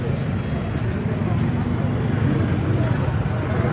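Indistinct talking from a crowd of people over the steady low rumble of bus and other vehicle engines running in street traffic.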